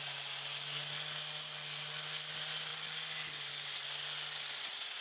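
Electric angle grinder with a cutting disc cutting through OSB board: a steady high-pitched motor whine over the grinding noise of the cut.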